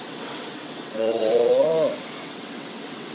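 A man's single drawn-out "oh" exclamation about a second in, wavering and then falling in pitch, over a faint steady room hiss.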